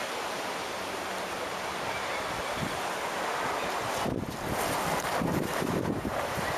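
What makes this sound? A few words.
hiss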